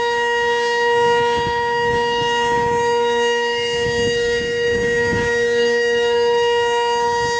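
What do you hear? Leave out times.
Sentry 15V2T dual-tone rotating outdoor warning siren sounding a steady tone at full speed, its chord holding one constant pitch while the loudness swells and dips slightly. Gusts of wind buffet the microphone underneath.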